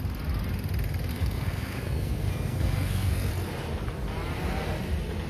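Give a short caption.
Motorcycle and car engines of a road convoy running and passing, a steady low rumble.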